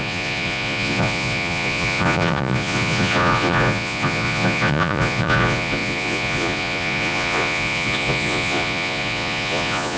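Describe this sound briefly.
Steam hissing steadily from a pressure cooker of boiling beef.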